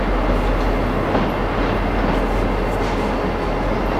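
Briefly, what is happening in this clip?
Norfolk Southern helper diesel locomotives approaching along the main line, a steady rumble of engines and wheels on the rails.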